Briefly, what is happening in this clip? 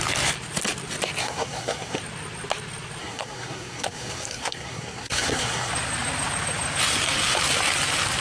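Irregular sharp clicks and cracks of raw crab shells being broken apart and handled by hand, over a faint low hum.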